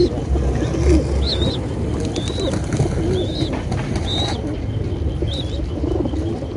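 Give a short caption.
A flock of racing pigeons cooing, many low coos overlapping without a break. A few short, high chirps come through now and then.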